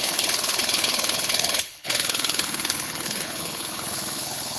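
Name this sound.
power tool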